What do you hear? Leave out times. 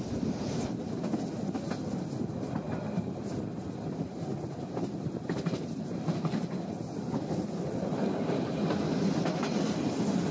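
Narrow-gauge steam train running along the track, heard from on board.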